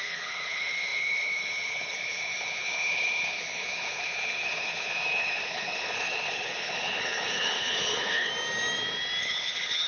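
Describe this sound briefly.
Small gas turbine of a large radio-controlled EC135 model helicopter spooling up.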